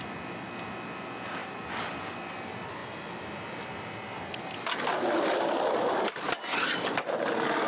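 A mop scrubbing across concrete, quietly. About four and a half seconds in, skateboard wheels start rolling loudly over rough asphalt, and a few sharp clacks of the board come close together near the end.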